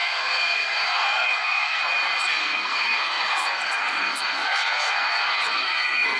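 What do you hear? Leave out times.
Twin Lyulka AL-31F turbofans of a Sukhoi Su-27UB at taxi power: a steady high-pitched whine made of several tones over a rushing hiss.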